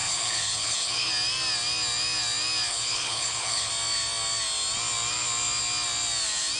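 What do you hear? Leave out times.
Handheld power tool running under load, cutting.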